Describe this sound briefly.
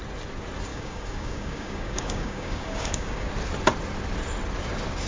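Steady low rumble of room background noise.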